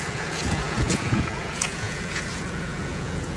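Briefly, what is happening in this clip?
Steady low hum of a Toyota's engine and tyres heard from inside the cabin as the car rolls slowly.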